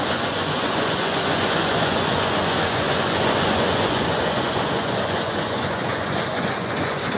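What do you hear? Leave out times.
Vikas 325 tractor-mounted combine harvester running in place.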